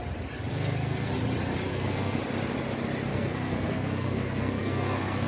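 Motor scooter running steadily while ridden slowly with two riders aboard, its engine hum mixed with road and wind noise; it gets a little louder about half a second in.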